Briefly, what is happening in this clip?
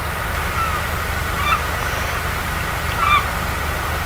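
Gulls calling.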